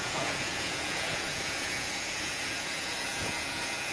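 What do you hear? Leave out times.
DELI SCH heavy-series profile machining center milling an aluminium profile under flood coolant: a steady high-pitched hiss of the spindle cutting and the coolant spray, with a faint knock or two.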